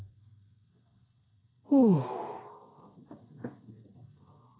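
Steady high-pitched drone of insects in the forest, with a short, loud, falling vocal grunt from a man about two seconds in. Faint knocks and sloshes follow.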